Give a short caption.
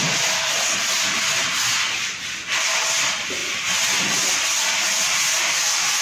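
Sanding.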